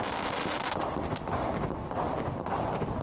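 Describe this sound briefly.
A 136-shot firework cake firing.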